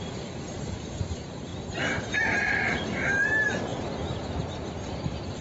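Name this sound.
rooster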